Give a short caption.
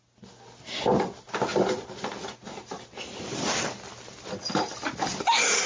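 People laughing in short outbursts, with a few knocks and rustles in between.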